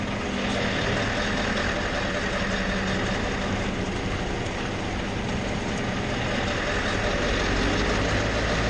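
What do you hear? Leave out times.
Scania semi-truck driving, heard close to a wheel.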